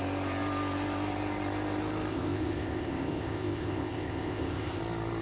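SSR 110 pit bike's single-cylinder four-stroke engine running under steady throttle while riding, its pitch climbing slowly as the bike gathers speed.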